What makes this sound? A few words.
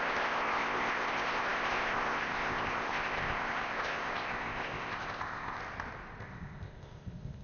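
audience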